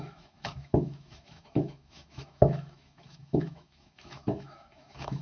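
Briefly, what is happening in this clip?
Hands kneading a soft flour-and-milk dough on a floured countertop.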